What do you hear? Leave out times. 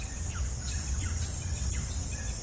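A steady high-pitched insect chorus of crickets or cicadas runs throughout.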